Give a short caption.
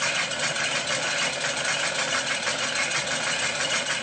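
Home-movie film projector running with a steady, fast mechanical clatter from its motor and film transport.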